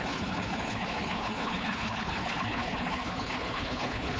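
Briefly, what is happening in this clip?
Drum drain auger running, its cable spinning in a kitchen sink drain line clogged with grease: a few short on-off runs.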